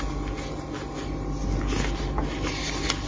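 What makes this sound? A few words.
hands rolling food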